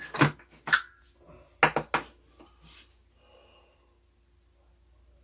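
Shotshell reloading press being worked by hand: a handful of sharp metallic clicks and clunks from the handle and its moving parts in the first couple of seconds, then softer handling noise.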